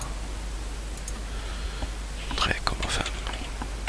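A few short clicks from a computer keyboard and mouse, clustered about two and a half to three and a half seconds in, as a dimension value is typed in, over faint steady hiss.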